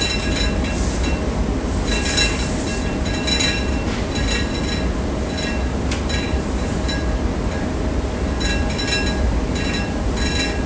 Soundscapes > Indoors
Library air-conditioner sound
Sound inside of a library in cesena
italy, cesena, field-recording